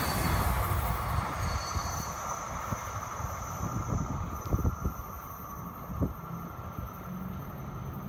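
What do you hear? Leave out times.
Tri-Rail passenger train, led by a BL36PH diesel locomotive, passing at speed.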